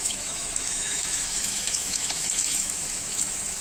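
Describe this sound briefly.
Hot oil sizzling steadily in a pan as egg-dipped, vermicelli-coated potato pieces deep-fry, with scattered small crackles while the pieces are turned over with a fork.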